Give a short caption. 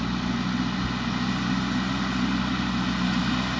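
JCB 3DX backhoe loader's diesel engine running steadily under load as it pushes soil with its front bucket, growing gradually louder as the machine comes closer.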